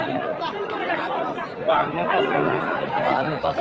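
People talking over one another, with the chatter of a crowd.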